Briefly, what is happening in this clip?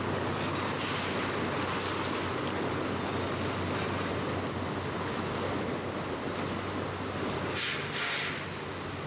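A large lake freighter's machinery drones in a steady low hum as the ship passes close by, under a broad wash of wind and water noise.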